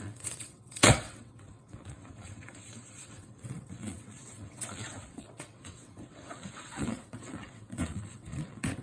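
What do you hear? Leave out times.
Fingernails scratching and picking at packing tape on a cardboard box: a run of small irregular scrapes and ticks, with a few sharp clicks.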